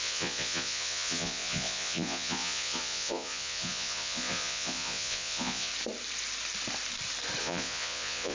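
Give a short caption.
Diced onions and garlic sizzling in hot fat in a wok as they are lightly browned, with a steady sizzle throughout. A slotted spoon stirs and scrapes them.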